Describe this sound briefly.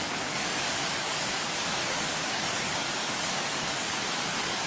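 Water falling over the tiered limestone cascades of a large waterfall: a steady, even rushing hiss, strongest in the high range, with no breaks.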